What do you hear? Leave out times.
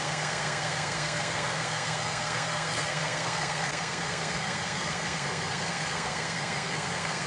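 Clausing horizontal milling machine running steadily, its gear cutter on the arbor milling rack teeth.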